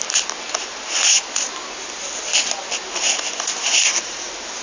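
Handling noise from a handheld camera being moved about: a string of short clicks and brief rustles over low room hiss, stopping after about four seconds.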